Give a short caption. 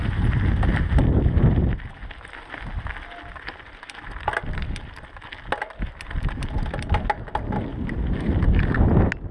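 Mountain bike rolling over a rough gravel track: tyres crunching on loose stones, with scattered clicks and rattles from the bike and wind buffeting the camera microphone.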